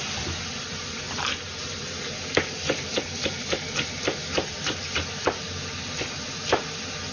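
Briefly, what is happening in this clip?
Pork belly frying and sizzling in a pan, with a kitchen knife chopping green pepper on a plastic cutting board.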